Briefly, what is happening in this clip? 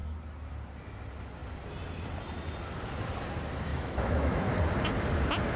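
City street traffic noise.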